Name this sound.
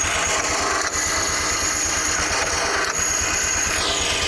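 UTV engine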